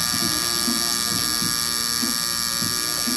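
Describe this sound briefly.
Tattoo machine running with a steady electric buzz as the needle works ink into the skin.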